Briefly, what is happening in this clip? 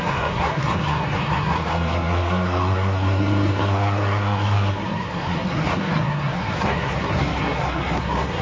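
Super stock pulling tractor's engine running at the starting line while hooked to the sled, loud and steady.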